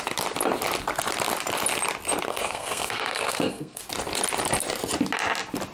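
Clear plastic zip-lock bag crinkling as it is pulled open and handled, with small metal screws and brackets clicking onto a hard table.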